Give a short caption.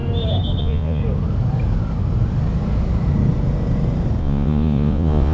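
City street traffic: a steady low rumble of engines and tyres.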